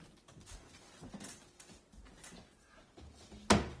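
Soft footsteps on a floor, then a wooden kitchen cabinet door pulled open with one sharp clack near the end.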